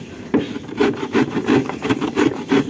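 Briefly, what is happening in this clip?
Cucumber being grated on a hand grater.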